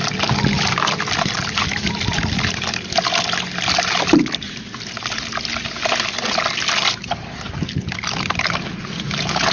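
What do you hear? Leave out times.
Soaked crumbly sandy dirt being squeezed apart by hand, with wet crumbs and water dribbling and splashing back into a bucket of muddy water.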